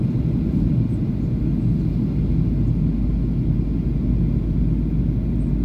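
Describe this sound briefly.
Steady, low cabin rumble of a Boeing 737-800 in flight: the CFM56-7B turbofan engines and the rush of air past the fuselage, heard from a window seat by the wing. The level holds even throughout, with no change in engine power.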